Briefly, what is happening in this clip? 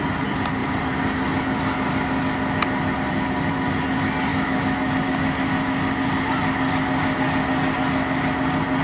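Diesel-electric locomotive of a passenger train drawing slowly closer, its engine running with a steady hum and whine that grows gradually louder as it nears.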